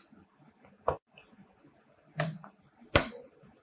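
Four short, sharp taps of a pen on an interactive smart-board screen, unevenly spaced.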